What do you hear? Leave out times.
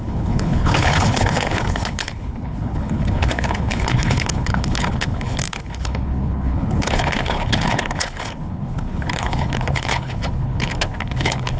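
Stickers being peeled off a clear plastic backing sheet and pressed onto paper: crinkling and crackling of the plastic sheet, paper rustling and many small clicks, coming in uneven bursts.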